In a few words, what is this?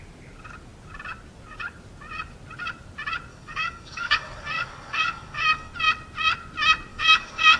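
turkey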